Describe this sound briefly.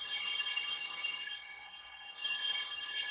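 Altar bells rung at the elevation of the host during the consecration at Mass.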